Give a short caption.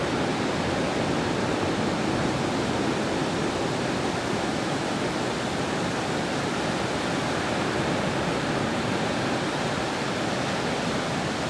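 Steady rushing wash of the sea on the shore, an even noise without distinct breaking swells.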